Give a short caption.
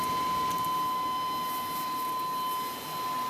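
Steady whir of a running machine with a constant high-pitched whine.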